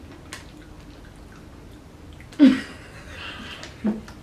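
A short, breathy laugh from a woman about two and a half seconds in, against quiet room tone with a few faint clicks.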